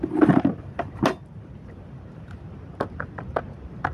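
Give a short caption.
Bread-based groundbait being worked through a riddle over a plastic bucket to break up lumps and fluff it up.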